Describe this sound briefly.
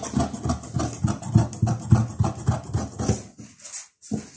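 Scissors cutting through dress fabric laid on a table: quick runs of snipping with rustling cloth, broken by a few short pauses.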